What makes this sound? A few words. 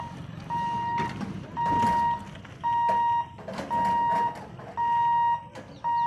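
crossing alarm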